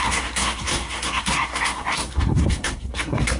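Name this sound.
dog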